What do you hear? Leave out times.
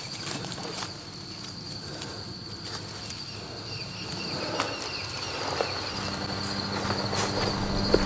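Woodland birds calling in bursts of quick, repeated chirps.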